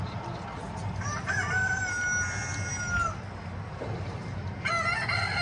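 A rooster crowing twice, about three and a half seconds apart. Each crow is a few short notes followed by a long held note that drops off at the end.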